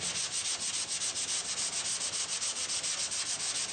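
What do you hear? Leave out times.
Hand block-sanding of FeatherFill G2 primer with 220-grit paper.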